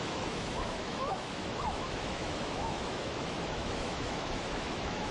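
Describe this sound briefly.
Loud, steady rush of water from Rutledge Falls, a wide tiered cascade pouring over rock ledges into the pool, heard up close from water level.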